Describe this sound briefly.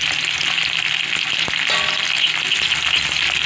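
Chilies and shallots frying in oil in a nonstick pan: a steady sizzle.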